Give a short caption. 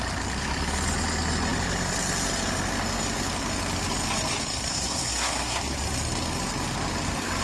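JCB 3DX backhoe loader's diesel engine running and revving as the front bucket scoops and lifts soil.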